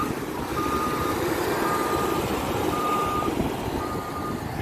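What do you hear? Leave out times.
Caterpillar 120K motor grader's diesel engine running as it works the gravel road.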